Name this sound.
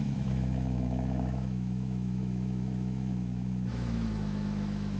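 car engine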